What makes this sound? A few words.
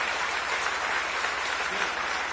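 applause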